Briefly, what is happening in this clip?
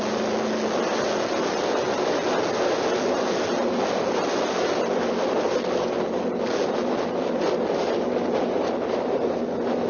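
Honda NC700's parallel-twin engine running steadily at expressway cruising speed, heard from the motorcycle itself, with heavy wind rushing over the microphone.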